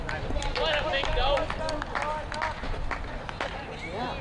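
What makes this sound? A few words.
baseball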